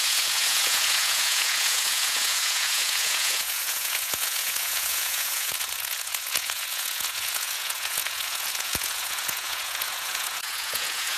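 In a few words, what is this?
frying oil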